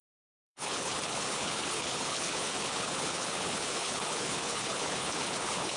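Steady rain falling, an even hiss that starts a little under a second in, after a moment of dead silence.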